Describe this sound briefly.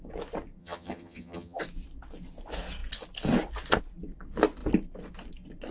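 Wet mouth sounds of a person chewing a mouthful of boiled crayfish meat.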